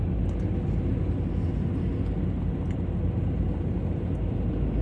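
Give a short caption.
Jet engines of a taxiing Emirates Boeing 777.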